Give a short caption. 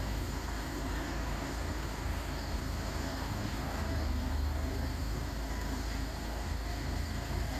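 The Iveco Daily 55S18W's diesel engine idling steadily, driving the hydraulics of the Fassi M30 loader crane while its boom telescopes out.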